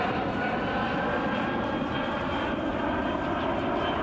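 Boeing E-767 AWACS's twin General Electric CF6 turbofans on a low gear-down pass overhead: a loud, steady rush of jet noise with faint whining tones that drift slightly upward in pitch.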